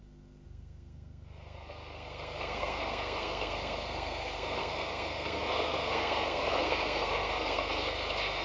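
Steel plant noise: after a faint low hum, a steady rushing noise swells in about one and a half seconds in and holds, as red-hot material pours out inside the works.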